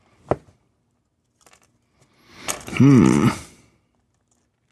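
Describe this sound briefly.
A spudger prying at the plastic cap of a solar garden light.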